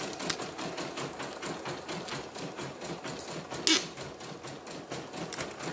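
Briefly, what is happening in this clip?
CNY computerized embroidery machine stitching a test design at its 450 stitches-per-minute setting: a fast, even chatter of needle strokes over the hum of its motor.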